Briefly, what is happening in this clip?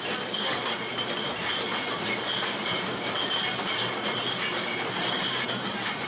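Wine bottling line running: steady mechanical clatter from the filler, corker and conveyor, with glass bottles clinking against each other and a constant high whine underneath.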